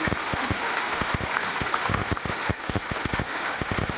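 A large seated audience applauding, with steady, dense clapping.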